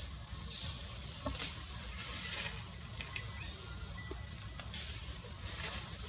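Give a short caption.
Steady, high-pitched insect chorus buzzing without a break, with a few faint clicks and rustles.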